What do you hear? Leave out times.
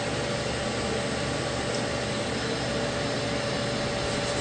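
Abrasive rasping as body filler on a car panel is sanded with a dust-extraction sanding pad, over the steady hum of the extraction vacuum.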